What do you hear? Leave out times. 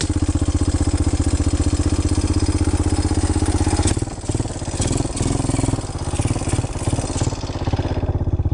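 Engine of a small open off-road vehicle running steadily as it drives over a rough dirt track.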